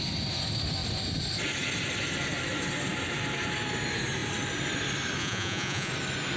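Chinook tandem-rotor helicopter's turbine engines whining over steady rotor noise. After a cut about one and a half seconds in, the whine falls slowly in pitch.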